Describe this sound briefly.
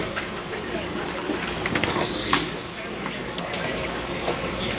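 Interior sound of the ATL SkyTrain, a rubber-tyred automated people mover, getting under way and running along its elevated guideway.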